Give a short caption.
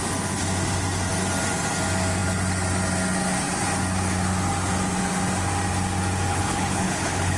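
Kubota DC-70 rice combine harvester's diesel engine and threshing machinery running steadily while it cuts rice, growing louder as the machine comes closer.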